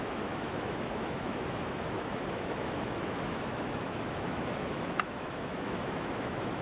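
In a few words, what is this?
ambient noise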